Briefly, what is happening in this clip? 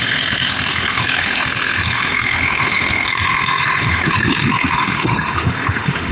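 Engine of a passing wooden river cargo boat running steadily, with the rush of water from its bow wave. Irregular low thumps come and go.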